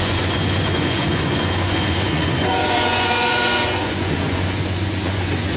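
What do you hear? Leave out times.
Norfolk Southern GE ES40DC diesel locomotive passing with its engine running loud and low.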